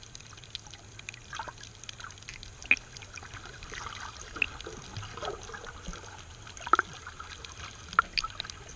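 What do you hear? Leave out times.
Muffled underwater sound picked up by a submerged camera.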